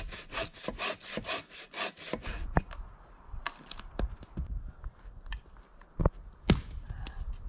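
Hand saw cutting through a firewood log with quick back-and-forth strokes, about four a second, stopping about two seconds in. Then a few sharp knocks as the cut wood is handled and set down, the loudest two close together about six seconds in.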